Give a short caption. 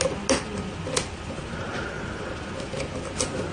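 Irregular small metallic clicks and ticks of a hook pick and tension wrench working the pin stacks of a brass mortise lock cylinder during single-pin picking, a few louder clicks standing out.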